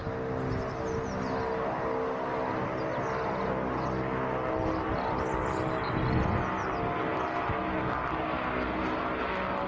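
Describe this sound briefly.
Tupolev Tu-95 'Bear' four-engined turboprop flying overhead, a loud, steady, multi-toned propeller drone.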